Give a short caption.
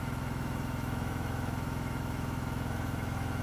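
Briggs & Stratton 19.5 hp single-cylinder lawn tractor engine running steadily on a newly fitted aftermarket carburetor.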